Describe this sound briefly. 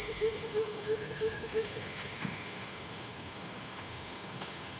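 A steady, high-pitched insect drone of cicadas or crickets in the trees, with a few short chirps and repeated brief pulses over it.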